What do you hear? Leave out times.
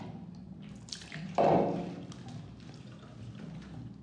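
Water dripping and splashing in a bathroom sink during a kitten's bath.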